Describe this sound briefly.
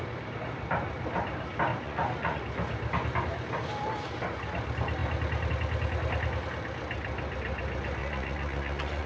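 A low, steady rumble of an idling engine with a pulsing beat runs underneath.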